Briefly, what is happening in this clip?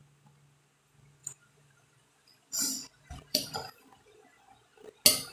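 Metal fork clinking against a glass plate.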